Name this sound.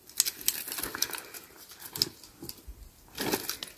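rustling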